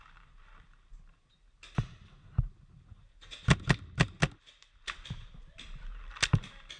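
Paintball markers firing: about ten sharp pops in uneven bursts, starting about one and a half seconds in, some in quick pairs.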